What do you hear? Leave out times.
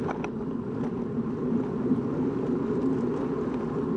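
Steady wind rush and road rumble from a road bicycle riding in a race, with scattered sharp clicks throughout and a faint steady hum.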